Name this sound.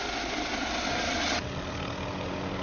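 helicopter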